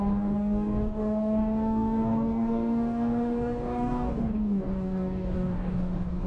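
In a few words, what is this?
car engine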